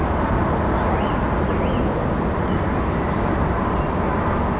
Unnamed Road, Praha, Česko - Crickets in forest park Letňany
Crickets in the city on summer evening. Cars in the background.
Zoom H2n, 2CH, handheld.